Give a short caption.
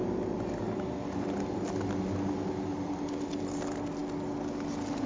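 Fire organ (pyrophone) sounding low held drone tones over a rushing roar of flame.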